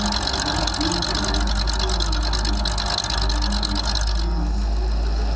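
Demolition derby car's engine idling through open upright hood stacks, heard close up as a loud, steady low rumble. A hissy upper layer drops away about four and a half seconds in.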